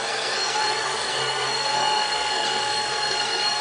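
Precision Matthews PM-1440GT lathe spindle, driven by a 3 hp Marathon E470 motor on a Hitachi WJ200 VFD, spinning a 5C collet chuck in H1, its 2000 RPM top gear. It runs with a loud whine that rises in pitch for the first second as it comes up to speed, then holds steady and smooth.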